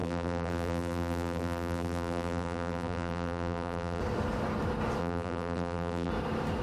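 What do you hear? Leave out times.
Steady machine drone with a constant low hum and no letup.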